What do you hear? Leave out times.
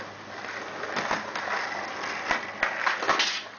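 Skateboards rolling on concrete, a continuous rumbling roll broken by frequent sharp clacks and knocks of boards and wheels, a few of them much louder than the rest.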